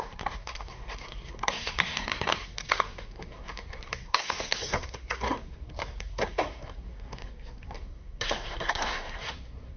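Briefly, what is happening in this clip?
Plastic packaging crinkling and rustling as a small package is opened by hand.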